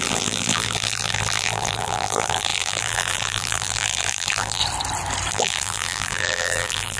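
Irrigation water trickling out of an opened gate on a gated irrigation pipe, with grass brushing against the microphone. A low hum fades out about one and a half seconds in.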